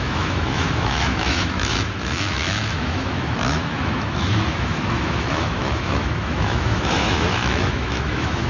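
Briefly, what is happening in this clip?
Several 450-class four-stroke motocross bikes racing around an indoor arenacross dirt track, their engines running continuously. A public-address voice runs underneath.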